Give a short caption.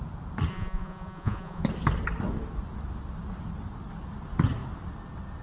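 A few scattered dull thuds and knocks, five or so at uneven spacing, over a steady low rumble.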